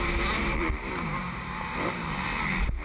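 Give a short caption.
Motocross bike engine heard from a camera mounted on the bike, revving up and falling back over and over as the rider works the throttle and gears, with a few sharp knocks along the way.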